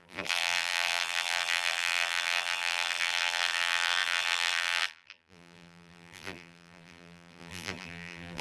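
A power tool runs steadily for about four and a half seconds and cuts off suddenly. A few light clicks and knocks of tools follow. It is unbolting the underside bracing so the oil pan can be dropped.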